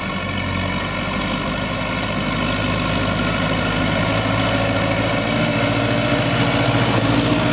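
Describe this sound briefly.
Belarus MTZ 892.2 tractor's four-cylinder turbo-diesel engine running steadily under heavy load while it pulls a mounted plough through the soil. It grows louder as the tractor passes close by.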